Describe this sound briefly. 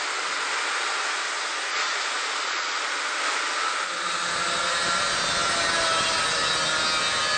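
Angle grinder cutting into a steel beam: a steady motor whine under the harsh hiss of the disc on metal.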